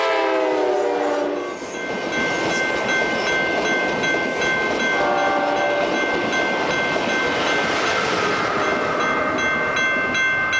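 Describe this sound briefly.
Diesel locomotive horn blowing the grade-crossing pattern: two long blasts, a short one.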